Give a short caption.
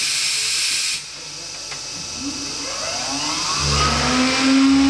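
IMA BIMA 600 CNC machining centre.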